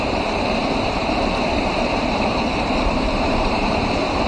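Heavy rain pouring steadily, a loud even hiss with no break.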